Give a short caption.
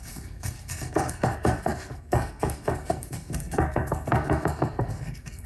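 Silicone spatula tapping and knocking against a metal springform pan while pushing thick cake batter to its edges: a run of quick, uneven taps, a brief pause.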